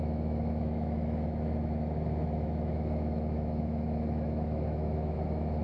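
Light aircraft's piston engine and propeller droning steadily in cruise, heard from inside the cabin, with an even pitch that does not change.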